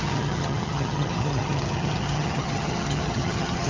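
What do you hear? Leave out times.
Steady roar of a backpacking gas canister stove burning under a small frying pan, with panko-coated tuna pieces sizzling in the oil.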